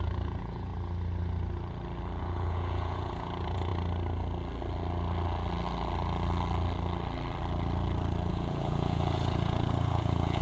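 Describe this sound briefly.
Police helicopter flying in and descending to land, its rotor beating in a steady low pulse over the engine.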